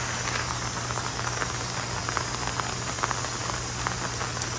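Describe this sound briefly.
Steady rain falling.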